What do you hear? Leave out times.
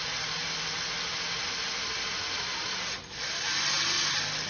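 Electric drill running with a twist bit, boring through a QuikSteel epoxy putty patch on a dirtbike rim to make the valve-stem hole.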